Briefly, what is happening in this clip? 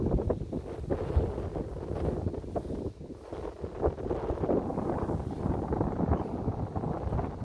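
Wind buffeting the phone's microphone in irregular gusts.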